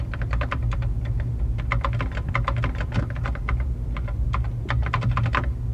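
Typing on a computer keyboard: a quick run of keystroke clicks, several a second, over a low steady hum.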